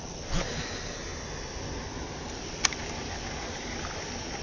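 A baitcasting reel being cranked to retrieve a buzz bait, under a steady outdoor hiss with a faint high insect drone. There is a brief louder sound about half a second in and a single sharp click near three seconds.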